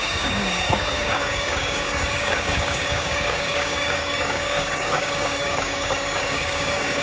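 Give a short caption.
Electric hand mixer running with a steady motor whine, its beaters whipping cake batter as the flour is worked in.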